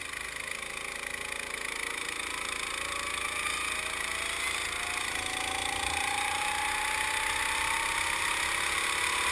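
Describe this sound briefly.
Go-kart engine accelerating.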